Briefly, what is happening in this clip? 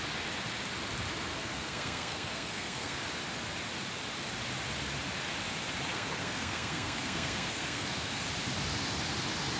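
Thunderstorm with heavy rain and strong wind: a steady, even rushing hiss that does not let up.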